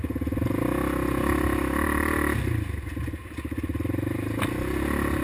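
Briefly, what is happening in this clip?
2003 Polaris Predator 500 quad's single-cylinder four-stroke engine running under changing throttle, rising and easing off again and again, with the clatter of the machine over a rocky trail.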